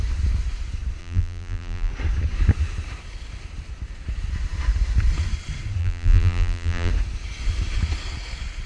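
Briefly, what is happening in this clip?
Wind buffeting an action camera's microphone while skiing downhill, with the hiss and scrape of skis on packed snow swelling at each turn.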